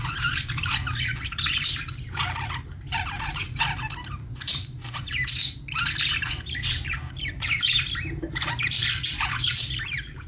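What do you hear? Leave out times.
Budgerigars chattering in a dense run of rapid squawks and chirps, the courtship chatter of a breeding pair.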